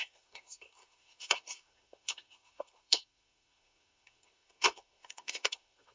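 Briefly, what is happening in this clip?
Paper and sticky tape being handled while a paper strap is taped down.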